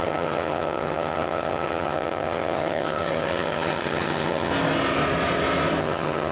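Car heater blower fan motor running on a bench test, a steady, even rush of air and motor noise with no change in speed.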